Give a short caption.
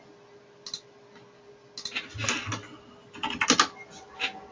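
Typing on a computer keyboard: a few isolated clicks.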